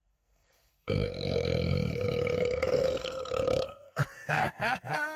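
A man's long, loud belch, starting about a second in and held at one steady pitch for nearly three seconds. It is followed by a few short vocal sounds near the end.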